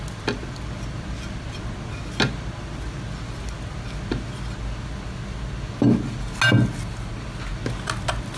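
Light clinks and taps of a spatula and plate against a food processor bowl as spices are scraped into it, with two louder knocks about five and a half seconds in.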